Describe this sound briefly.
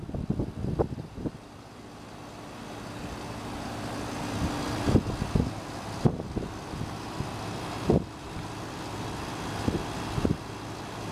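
Older outdoor air-conditioner condensing units running: the fan blowing air through the top grille over a steady motor and compressor hum.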